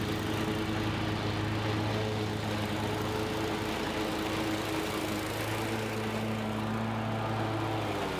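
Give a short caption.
Wright ZK stand-on mower running steadily as it cuts through tall grass.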